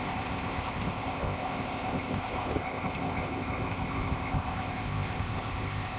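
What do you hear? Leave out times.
Herbst Compac mobile soil screener at work: a steady engine drone running throughout.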